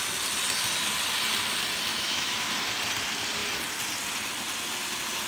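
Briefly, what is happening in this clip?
Märklin HO-scale BR 216 diesel locomotive model pulling a long train of freight cars over metal track: a steady rolling noise of the motor and many wheels.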